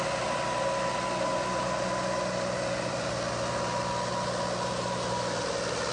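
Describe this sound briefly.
Old Fiat 640 tractor's diesel engine running steadily, driving a wheat thresher as it threshes wheat. A loud, even machine drone with a steady whine.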